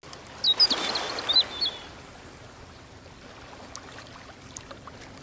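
Outdoor night ambience: a soft, steady rushing noise, with a few short high chirps about a second in and again near the end.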